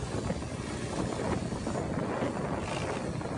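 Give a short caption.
Motorcycle engines running and revving, their pitch rising and falling, with wind noise on the microphone.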